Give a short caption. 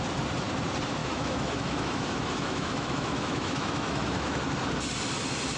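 Heavy diesel machinery running steadily, a continuous rumble with no letup.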